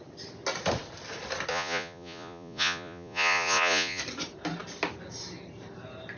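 A plastic measuring cup and a gallon milk jug being handled on a kitchen table: scattered light clicks and knocks, with a louder clatter about three and a half seconds in.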